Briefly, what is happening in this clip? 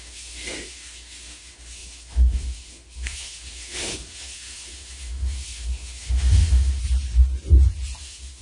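Close-miked eating sounds of chocolate and chocolate cake: scattered bites and chewing.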